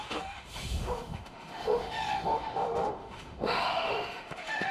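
Dogs barking repeatedly, in short separate barks.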